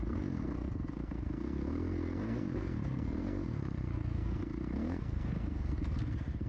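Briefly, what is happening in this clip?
Dirt bike engine running loud, heard from on the bike, its pitch rising and falling again and again as the throttle opens and closes over a rough forest trail.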